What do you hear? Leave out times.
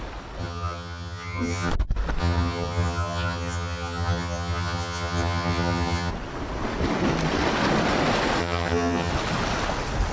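Small waves washing onto a pebble shore.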